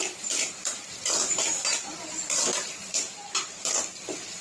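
A slotted metal spoon scraping and clinking against a metal pan as a thick mushroom gravy is stirred: quick, irregular strokes, about two or three a second.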